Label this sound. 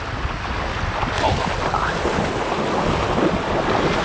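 ocean waves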